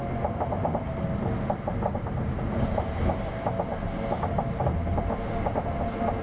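200-series New Tram, a rubber-tyred automated guideway train, running, heard from inside the car: a steady low rumble with a steady whine and many irregular sharp clicks.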